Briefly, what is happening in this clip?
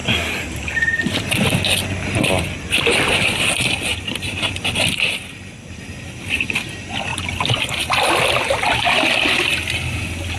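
Wet fish being shifted and packed by hand into a styrofoam cooler: splashing and rustling, with scattered knocks against the box.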